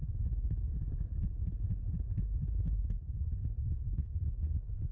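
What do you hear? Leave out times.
Toy-brick model train running along plastic brick track, heard from on board: a steady low rumble from its motor and wheels with frequent small clicks.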